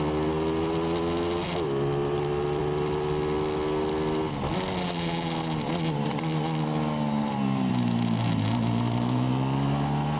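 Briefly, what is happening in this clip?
Pit bike engine revving hard, the pitch climbing through each gear and dropping back as it shifts and slows for corners, several times over.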